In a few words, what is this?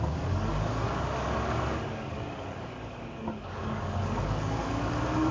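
bus engine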